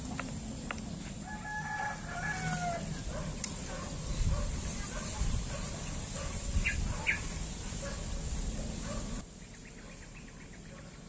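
A rooster crowing once, about two seconds in, a pitched call that bends down at its end, over a steady high-pitched buzz and low rumbling background with a few soft knocks. The background level drops abruptly near the end.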